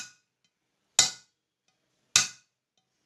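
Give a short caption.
Hammer blows on a steel drift, knocking a ball bearing out of a motorcycle's aluminium crankcase half.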